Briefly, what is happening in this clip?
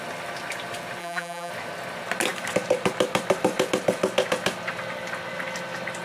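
Kitchen handling sounds. First a plastic rice paddle clicks against a ceramic bowl while rice is scooped.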